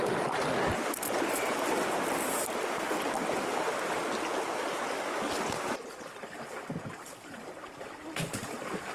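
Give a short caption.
Flowing water of a shallow river as a canoe is dragged upstream through it.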